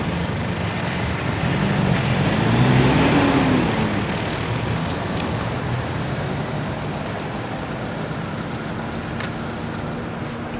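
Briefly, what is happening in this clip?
Road traffic: car and truck engines running and passing by, with one sharp knock.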